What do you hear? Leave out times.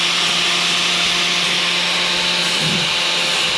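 Angle grinder with an 80-grit sanding disc grinding a steel hatchet head to shape it, a steady whine.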